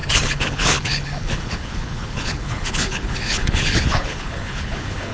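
German Shepherd / Belgian Malinois dogs panting close by in short, irregular breathy puffs, over a low steady hum that fades out about a second in.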